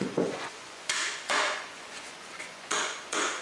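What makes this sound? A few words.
wood pieces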